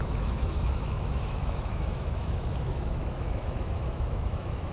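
Wind buffeting an action camera's microphone: a steady low rumble.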